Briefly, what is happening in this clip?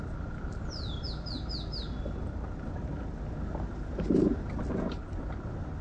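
Low steady rumble of a vehicle moving slowly along a gravel lane.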